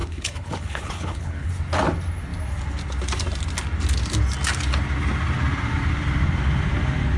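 Rustling and clicking of unboxing: a paper manual, plastic-bagged parts and a metal I/O shield handled, with several sharp clicks in the first half. Under it a steady low rumble that grows somewhat louder in the second half.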